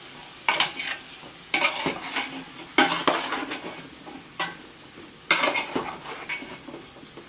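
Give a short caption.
Metal tongs stirring and tossing green beans in an aluminium stock pot, scraping and clattering against the pot in irregular bursts. Under it, a steady low sizzle of the beans sautéing in garlic bacon butter sauce.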